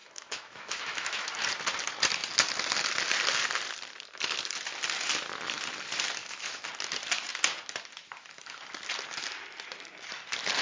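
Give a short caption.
Protective plastic film being peeled off a TV screen.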